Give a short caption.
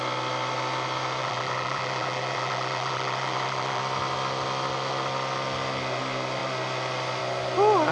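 Motorcycle engine running at a steady, unchanging speed, typical of idling or creeping in stopped traffic.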